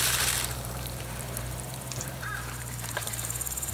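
Hot water poured from a stainless steel vacuum flask into a cup of instant ramen, the splashing stopping under a second in. Then outdoor quiet with a faint high insect buzz, a short bird chirp and a single tap.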